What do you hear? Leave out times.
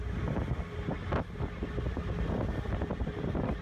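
Wind buffeting the microphone on the open deck of a moving ferry, with frequent crackling gusts over the steady low hum of the boat's engines.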